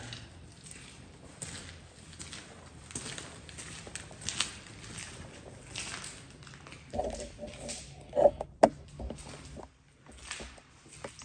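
Footsteps and shuffling on a debris-strewn concrete floor, a run of small crunches and crackles, with two sharp knocks about eight seconds in.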